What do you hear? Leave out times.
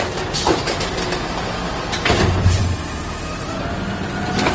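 Automated side-loader garbage truck's diesel-style engine revving up and easing off as it pulls ahead between curbside carts.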